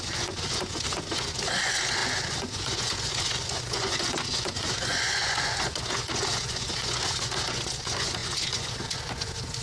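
Rapid, irregular crackling and clicking as a sewer camera's push cable is pulled back out through the drain pipe to the cleanout, over the steady low hum of a running engine.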